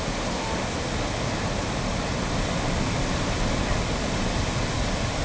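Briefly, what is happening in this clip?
Heavy ocean surf surging and churning against granite ledges and into a narrow rock chasm, a steady rush of white water.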